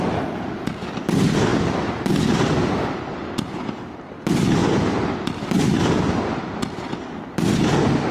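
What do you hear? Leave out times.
A 1.5-inch, 81-shot consumer firework cake firing its shells in quick succession.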